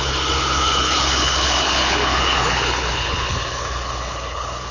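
Turbine engine of a Whiplash 700 radio-controlled helicopter in flight: a steady high whine over a rushing noise. It swells about two seconds in as the helicopter passes, then fades, and the whine's pitch slides slightly down.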